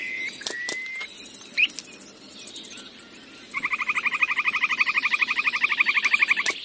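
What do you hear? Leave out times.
Birds calling: short fast trills and runs of quick rising chirps.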